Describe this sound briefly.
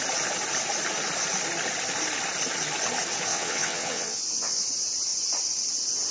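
Cicadas buzzing steadily in summer woodland, a dense high-pitched drone that shifts in level and tone at each cut between shots.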